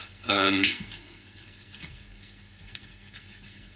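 Pen writing on paper: faint, irregular scratching strokes as a word is written. A short voiced sound from the writer about half a second in is the loudest thing.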